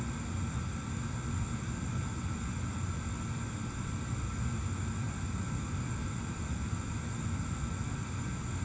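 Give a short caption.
Steady machine drone with a low rumble and a few faint high whines, unchanging throughout: continuous background noise picked up by the microphone.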